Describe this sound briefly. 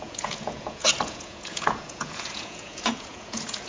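Metal fork stirring and turning moist, seasoned chicken pieces in a nonstick frying pan, with irregular clicks and scrapes of the fork against the pan throughout.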